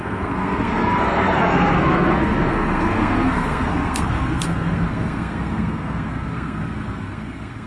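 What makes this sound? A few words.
vehicle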